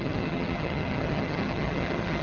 Enter the hall from the station to the station platform, Train arrived, Zoom H4n+ Soundman OKM II